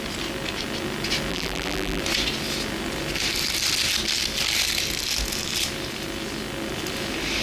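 Thin paper pages of a small pocket edition of Mao's quotations rustling as they are leafed through by hand. The rustling is loudest from about three and a half to five and a half seconds in and again near the end, over a faint steady hum.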